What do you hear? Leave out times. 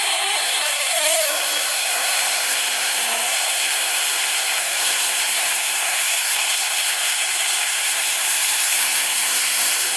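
Home-built Tesla turbine with CD discs running on compressed air: a steady hiss of air through the injector, with a whine from the spinning rotor whose pitch follows its speed. The whine falls, climbs briefly.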